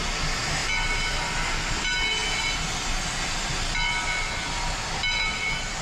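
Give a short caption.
1928 Lima Shay geared steam locomotive moving off slowly.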